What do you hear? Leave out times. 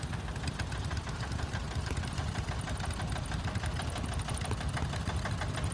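Several vintage tractor engines running at low speed as a line of old tractors drives slowly past.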